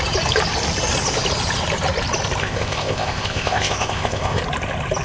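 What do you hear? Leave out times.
Stream water running steadily.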